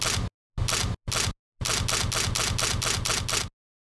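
Camera shutter clicking: three single shots spaced about half a second apart, then a quick run of about eight shots at roughly four a second that stops shortly before the end.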